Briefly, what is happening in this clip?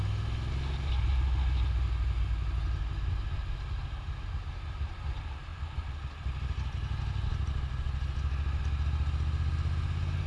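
Ducati motorcycle engine running under way at road speed.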